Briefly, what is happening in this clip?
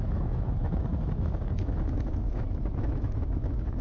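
Wind buffeting the microphone of a bike-mounted action camera as a road bike rides at speed: a loud, steady low rumble.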